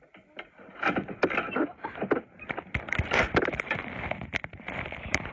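Handling noise from a phone being moved about close to its microphone: rubbing and rustling with many irregular knocks and clicks.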